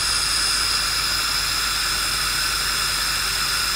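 Analog television static: a steady, even hiss of white noise that cuts off suddenly at the end.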